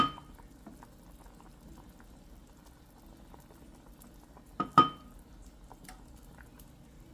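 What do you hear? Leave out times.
A pot of shrimp broth boiling with a steady bubbling while the foam is skimmed off.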